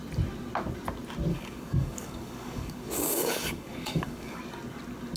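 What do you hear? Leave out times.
A person eating pho.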